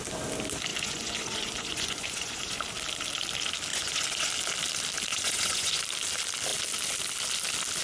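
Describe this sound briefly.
Small prawns sizzling in hot oil in a metal karahi, with occasional knocks and scrapes of a spatula against the pan.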